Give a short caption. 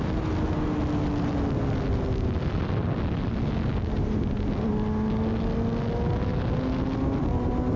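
Kawasaki Ninja ZX-10R's inline-four engine pulling away and accelerating through the gears, its pitch climbing, dropping at each shift and falling back as the throttle eases, several times over.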